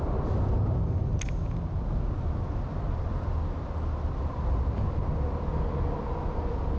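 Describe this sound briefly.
Road traffic crossing an elevated highway bridge, heard from beneath the deck: a steady low rumble with the drone of passing vehicles, and a few sharp clicks.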